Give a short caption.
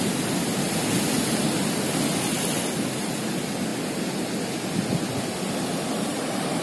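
Steady rush of sea surf breaking on a rocky, boulder-strewn shore.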